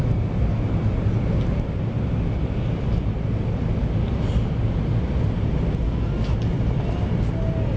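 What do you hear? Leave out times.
Steady low rumble of a train running at speed, heard from inside the passenger car.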